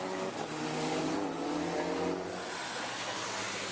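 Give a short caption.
Car engines running hard on a racetrack, their pitch slowly rising and falling as the cars accelerate and pass, with a steady hiss of noise underneath.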